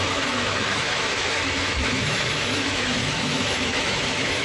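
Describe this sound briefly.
Marinated meat frying in hot oil: a steady, loud sizzle.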